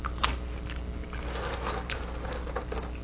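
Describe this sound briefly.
A person chewing mouthfuls of crunchy goldfish-shaped crackers, with sharp, irregular crunches scattered throughout over a steady low hum.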